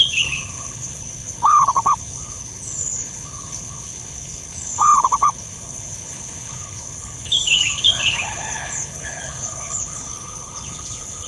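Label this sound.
dove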